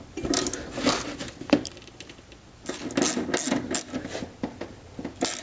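Socket ratchet clicking in several short bursts of rapid clicks as a 1/2-inch socket tightens the battery cable nut onto a starter solenoid terminal.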